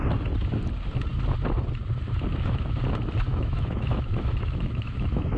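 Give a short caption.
Wind buffeting the microphone of a camera on a mountain bike riding at speed, a steady heavy rumble, with irregular knocks and rattles from the bike on the rough track.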